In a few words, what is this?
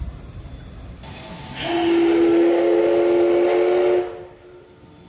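steam whistle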